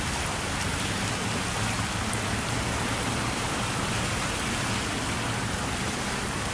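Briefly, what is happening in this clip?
Seawater rushing and churning through a lagoon's inlet channel as the tide comes in, a steady rush of water.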